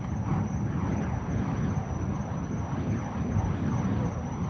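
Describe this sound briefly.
Burning fire poi whooshing as they are swung in circles: repeated rushing swishes of the flames passing through the air, over a steady low rumble.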